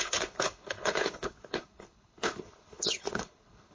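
Plastic VHS cassette and clamshell case being handled: a quick run of clicks, rustles and scrapes, with one sliding scrape about three seconds in.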